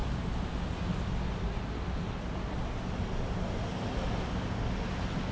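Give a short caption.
City street ambience: steady traffic noise with a low rumble and an even wash of sound.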